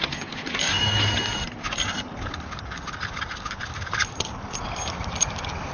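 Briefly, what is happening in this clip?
Handling noise from an action camera on an FPV racing quad being carried by hand: scattered clicks, knocks and rubbing over a low rumble.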